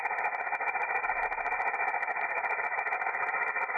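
Rattlesnake rattle buzzing steadily without a break, a dense rapid clicking of the keratin rattle segments.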